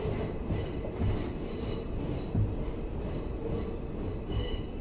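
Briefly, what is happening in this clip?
R142 subway train running, heard from inside the car: steel wheels squealing against the rails in several high pitches over a steady low rumble, with a few clunks.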